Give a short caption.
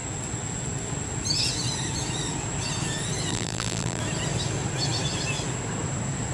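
Outdoor ambience.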